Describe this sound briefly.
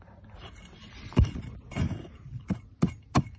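Small pick hammer chopping into dry, clumpy soil.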